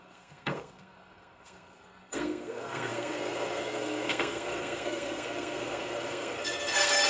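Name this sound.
bandsaw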